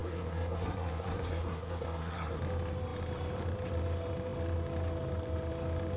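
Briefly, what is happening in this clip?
Skid steer's diesel engine running steadily under working load, with a constant high whine over the engine hum.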